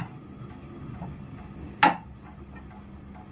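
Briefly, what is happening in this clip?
Rolling pin knocking and clacking on a round chapati rolling board as chapati dough is rolled out.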